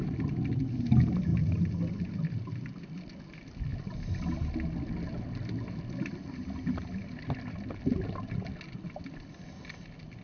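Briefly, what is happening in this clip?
Underwater noise picked up by a submerged camera.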